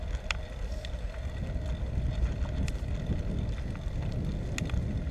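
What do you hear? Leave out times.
Riding noise from a bicycle on the move: a steady low rumble with frequent small clicks and rattles.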